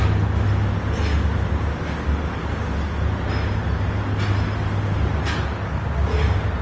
Stuyvesant Cove, New York, NY, USA - Stuyvesant Cove
Creaking sounds from the buoyant platform.